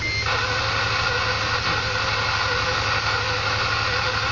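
Kenworth T2000 truck's diesel engine running steadily with an even low throb, heard from inside the cab, with a steady hiss laid over it from about half a second in.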